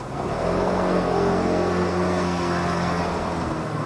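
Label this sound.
vehicle engine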